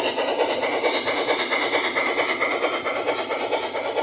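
LGB Class IVk Meyer G-scale model steam locomotive running along garden-railway track: a fast, steady clatter of its wheels and drive on the rails, with a high whine that swells in the middle.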